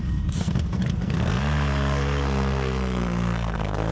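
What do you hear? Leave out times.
Mud racer's engine under hard throttle.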